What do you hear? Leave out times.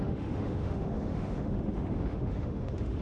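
Rallycross car engine running hard on a dirt course, its pitch wavering through the corners, over steady tyre and dirt noise from under the car.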